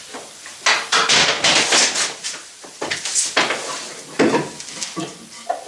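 Irregular knocks and clatter of a power cord and plug being handled against the plastic housing of a shop vacuum while it is being plugged in; the vacuum motor is not running.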